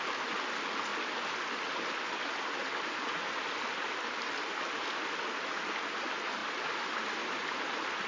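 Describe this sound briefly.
Small mountain stream running over stones: a steady rush of water.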